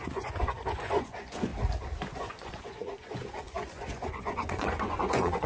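A dog panting close by, with scattered knocks and rustling.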